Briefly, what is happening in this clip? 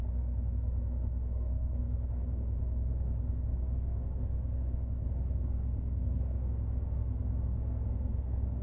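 Isuzu Gala III coach's 12PE1 V12 diesel engine running steadily, a loud low hum with layered engine tones whose pitch drifts only slightly.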